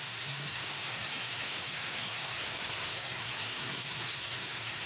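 Chicken and potato pieces sizzling in hot oil in a pan while about a cup of water is poured in from a bottle, a steady hiss with no break.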